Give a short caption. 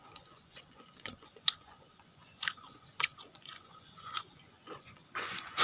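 Close-up chewing and crunching of cooked sugar-palm grubs.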